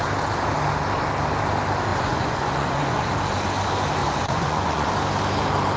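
A motor vehicle engine idling with a steady low hum, over a constant wash of outdoor traffic noise.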